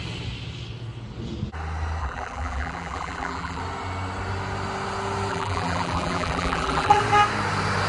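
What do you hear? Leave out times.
Heavy diesel dump trucks driving past on the road, the engine rumble rising in pitch again and again as a truck pulls away through its gears. After a sudden cut a box truck passes close and drives off.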